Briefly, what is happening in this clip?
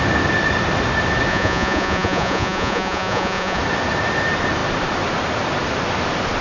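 Steady rushing of water.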